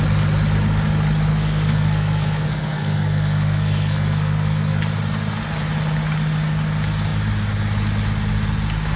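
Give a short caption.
John Deere tractor's diesel engine running steadily while it pulls a tilling implement through soil.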